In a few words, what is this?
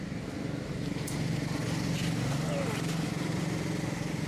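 motorbike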